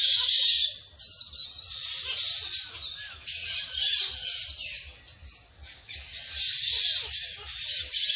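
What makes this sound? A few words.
fruit bats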